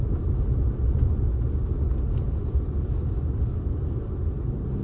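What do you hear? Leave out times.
Steady low rumble of a car being driven: tyre, road and engine noise.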